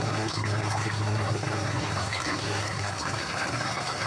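Small irregular wet clicks and slurps of thick coconut-milk stew in a pot, stirred or spooned, over a low steady hum that fades about three and a half seconds in.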